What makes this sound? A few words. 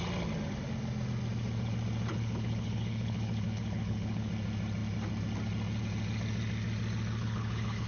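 car engine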